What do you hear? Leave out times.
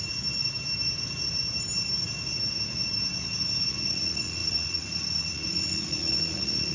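Insects droning steadily at a high, unchanging pitch, over low background noise.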